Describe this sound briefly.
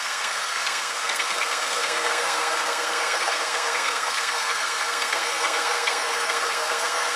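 Homemade metal lathe running with its cutter taking a cut on a metal shaft: a steady machine hum and whine under a dense hiss of cutting.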